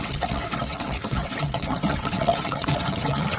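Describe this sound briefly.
Makgeolli poured from its bottle into a plastic jerry can partly filled with liquid.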